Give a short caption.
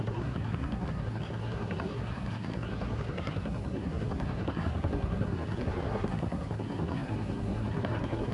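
Two-bladed helicopter with a water bucket slung on a longline flying low overhead.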